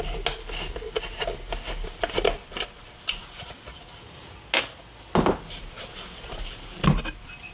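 A T25 Torx screwdriver backing screws out of a plastic headlight housing, with scattered light clicks and scrapes. A few sharper knocks follow as the reflector bowl is pulled free and handled, the loudest about seven seconds in.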